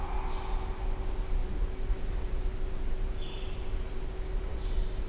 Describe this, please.
Soundscapes > Indoors
Building entrance hall. Dog barking in the distance.
Recording of the entrance hall of my apartment building. you can hear the natural reverb of the place and a dog barking in the distance. Recorded with the integrated microphones on a Zoom H5, stereo settings.
h5, hall, reverb